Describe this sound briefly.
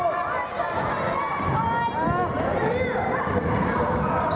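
Basketball bouncing on a hardwood gym floor during play, with voices of players and spectators echoing through the large gymnasium.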